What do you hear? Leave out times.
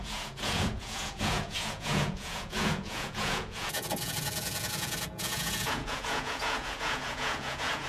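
Hand saw cutting through cured polyurethane foam to trim it flush.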